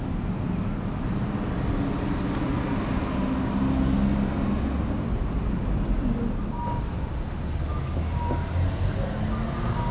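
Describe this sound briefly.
Steady low rumble of a vehicle in motion.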